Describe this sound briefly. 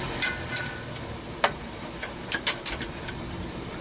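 Repeated small metallic clinks and ticks of steel parking brake cable ends and their clips being handled and knocked together, some with a brief ring.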